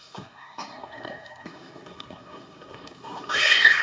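Juice poured from a plastic jug into a plastic bottle, faint, with a few steady tones in the first second or so. About three and a half seconds in comes a short, loud, high-pitched cry.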